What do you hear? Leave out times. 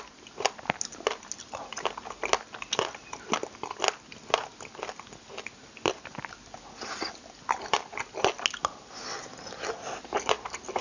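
Close-miked biting and chewing of candy-coated wild raspberries on skewers.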